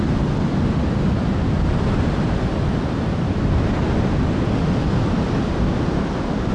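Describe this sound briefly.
Steady rushing noise of wind and surf on an open beach.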